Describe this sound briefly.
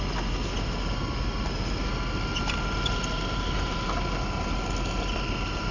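Drive motors and gearboxes of a 1/12-scale radio-controlled Caterpillar 973B track loader model whining steadily as it crawls over loose dirt, with scattered small high squeaks and ticks from the running gear.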